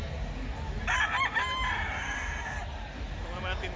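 A gamecock crows once, a call of about two seconds starting about a second in, over a steady low din of the hall.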